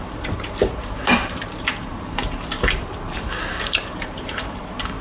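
Wooden spoon stirring thick creamy noodles in an enamelled pot: soft wet squelching with scattered light knocks of the spoon against the pot, the loudest a little over a second in.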